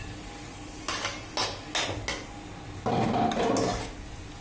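Kitchenware clinking against a cooking pan: four light knocks spaced about half a second apart, then a louder clatter with a short metallic ring about three seconds in.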